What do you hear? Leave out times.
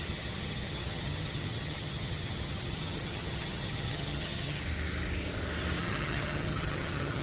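Steady drone of a diesel engine idling on a passenger train standing at the platform: a constant low hum under an even hiss.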